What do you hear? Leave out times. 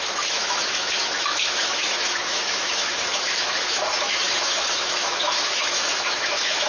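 Kitchen sink tap running while hands are washed under it, with a steady faint hiss of water and small splashes and drips.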